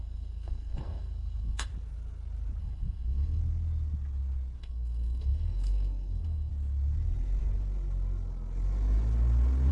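Heavy truck's diesel engine idling with a steady low rumble that rises a little near the end, with a couple of sharp metallic clicks about two and six seconds in.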